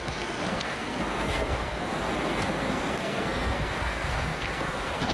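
Whitewater river rapids rushing steadily close by, with low rumble on the microphone and a few sharp clicks near the end.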